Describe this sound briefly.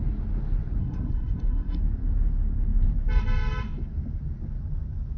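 Steady low rumble of a vehicle's engine and road noise heard from inside the cabin while descending a steep ghat road.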